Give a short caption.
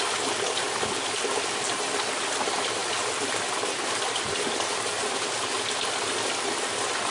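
Steady rushing water: an even, unbroken hiss with faint scattered ticks of drops.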